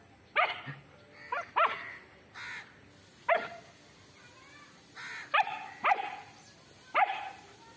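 Long-coated German Shepherd puppy barking: about seven short, sharp, high barks at irregular intervals, a reactive bark at another dog in sight.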